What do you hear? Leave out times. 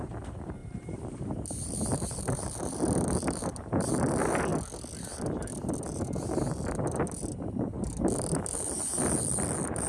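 Strong gusty wind buffeting the microphone over the noise of a trolling boat, a loud rough rumble that swells and eases.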